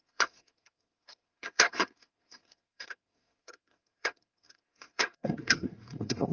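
Thin sheet metal of a homemade brake-disc dust shield being bent and handled, giving scattered sharp metallic clicks and ticks. From about five and a half seconds in there is a denser scraping clatter as the shield is fitted around the brake disc.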